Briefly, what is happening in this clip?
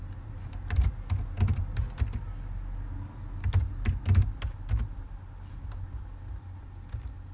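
Typing on a computer keyboard: irregular bursts of keystrokes with short pauses between, over a steady low hum.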